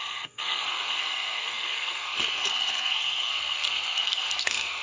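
FM radio static hissing from a USB MP3/FM radio kit's speaker while it is being tuned. The hiss cuts out for a moment about half a second in. Light clicks and rattles of a USB flash drive being handled come from about two and a half seconds in.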